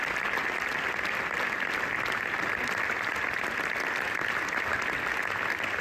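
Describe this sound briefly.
Theatre audience applauding a curtain call: dense, continuous hand clapping that keeps an even level throughout.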